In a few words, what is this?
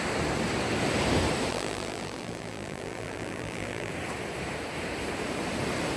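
sea waves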